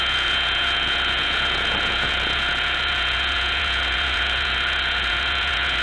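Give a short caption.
Multiplex Funcopter electric RC helicopter in flight, heard through its onboard camera: a steady high whine from the motor and rotor over a constant low drone.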